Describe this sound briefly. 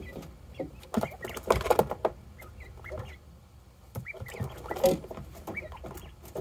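Quail moving about: irregular rustling, scratching and light knocks, with scattered short, high calls.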